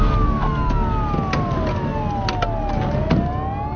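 Police car siren wailing, its pitch falling slowly over about three seconds and then starting to rise again near the end, over a low rumble with a few sharp cracks.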